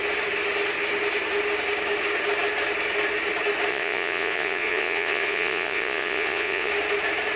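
Steady whirring kitchen hum, one constant tone over an even hiss, beside a pot of pork sinigang at a rolling boil on the stove.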